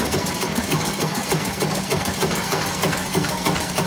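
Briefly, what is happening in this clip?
1938 Aveling Barford DX8 road roller's diesel engine running with a steady, rapid clatter as the roller drives slowly along.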